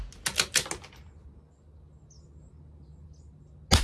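CZ 457 .22 LR bolt-action rifle: a quick run of metallic clicks about half a second in as the bolt is worked, then a shot near the end. That round went supersonic, where the one before it sounded subsonic, a sign of inconsistent velocity in the Geco .22 LR ammunition.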